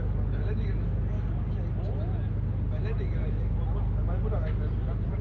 On the ferry from Kiel to Oslo. On the sundeck in the early evening. The constant deep drone sound of the ship motor and a conversation of a group of german men on a a table nearby.
international sound scapes - topographic field recordings and social ambiences